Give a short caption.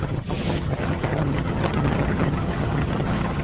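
DJI F450 quadcopter's four electric motors and propellers buzzing, heard up close from its onboard GoPro. The pitch shifts up and down as the motors hold the craft against turbulent wind, with wind rushing on the microphone.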